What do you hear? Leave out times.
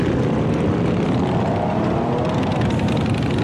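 A pack of motorcycles riding, many engines running together in a dense, steady drone.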